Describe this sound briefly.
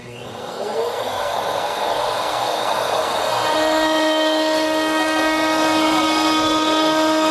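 Handheld router switched on, its motor whining up to full speed and running steadily as a bearing-guided profile bit cuts along a board's edge.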